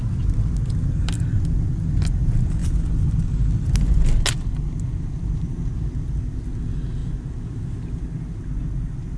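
Steady low rumble of a car driving, heard from inside the cabin, with a few short sharp clicks, the loudest about four seconds in.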